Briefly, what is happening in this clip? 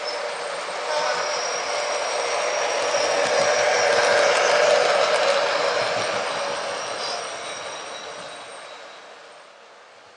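Model train running past on the layout track, its rolling rumble swelling up and fading away.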